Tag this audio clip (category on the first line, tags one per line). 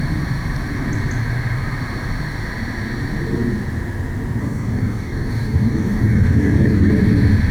Soundscapes > Nature
modified-soundscape
data-to-sound
sound-installation
nature
alice-holt-forest
field-recording
Dendrophone
raspberry-pi
weather-data
phenological-recording
natural-soundscape
artistic-intervention
soundscape